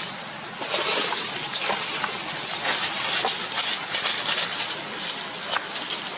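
Dry leaf litter rustling and crackling under a long-tailed macaque's feet as it walks over the forest floor, a string of short crunches.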